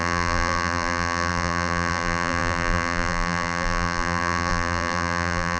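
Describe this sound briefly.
Steady rush of wind over the microphone, mixed with the hiss of sliding down a packed-snow ski slope, rising and falling a little without a break.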